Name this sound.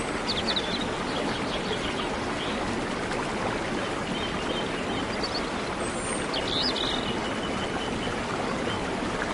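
bird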